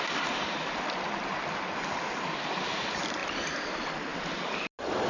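Steady rush of a small stream's flowing water, with a few faint clicks. The sound cuts out for an instant about four and a half seconds in, then comes back slightly louder.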